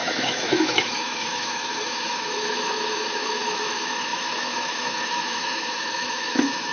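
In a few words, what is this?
faucet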